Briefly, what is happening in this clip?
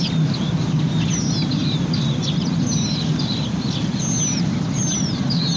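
Nestlings begging for food.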